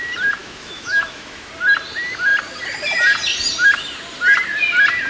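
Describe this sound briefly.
Gray-headed chachalacas calling.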